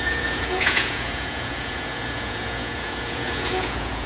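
Hypneumat dual drilling machine running with a steady motor hum, a short sharp sound about a second in and a few fainter ones between three and four seconds in.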